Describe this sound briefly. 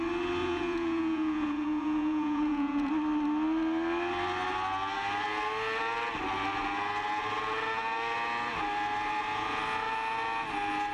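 A 2005 Yamaha R6's 600 cc inline-four engine at high revs on a race track, with wind rush over the bike.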